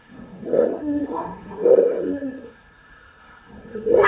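White cockatoo giving two low, pitched calls, about a second each, one after the other, with another beginning right at the end; the bird is presented as very angry.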